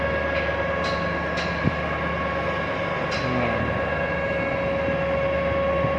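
Steady drone of heavy machinery with a constant high whine, broken by a few faint metallic clinks and one sharp knock about two seconds in.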